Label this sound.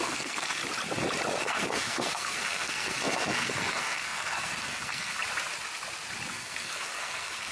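kayak paddle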